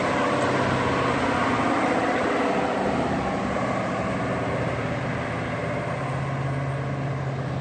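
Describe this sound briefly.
Road traffic.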